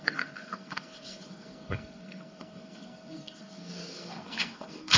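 Small clicks and light knocks of hands handling a telescope reducer field flattener and its caps, then a short, louder scraping rustle near the end as it is set back into its foam-lined box.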